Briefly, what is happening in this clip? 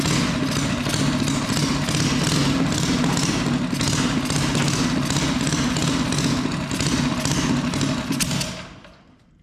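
Rebuilt Predator 212 Hemi single-cylinder engine being pull-started on its first test run after a hot cam and billet rod build.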